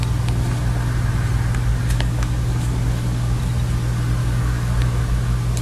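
Steady low hum with a hiss underneath, and a few faint clicks of buttons on a handheld camcorder being pressed.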